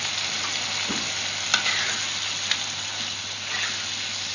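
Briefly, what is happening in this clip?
Chili sambal sizzling in a wok as a metal spatula stirs it.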